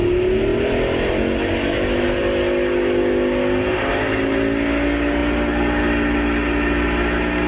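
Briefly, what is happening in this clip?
Chevrolet Duramax diesel pickup engine running away at high rpm on a chassis dyno.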